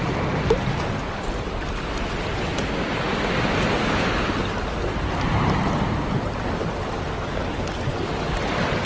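Sea waves washing against a rocky shore: a steady hiss of surf that swells and eases every couple of seconds.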